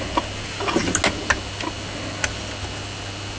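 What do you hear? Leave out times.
Irregular small clicks and knocks of plastic and metal parts being handled as a brush-holder ring is fitted onto the motor end of a Makita rotary hammer's housing.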